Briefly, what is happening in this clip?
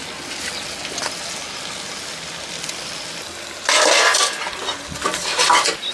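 Wooden spoon stirring and scraping thick rabbit roast in an earthenware clay pot.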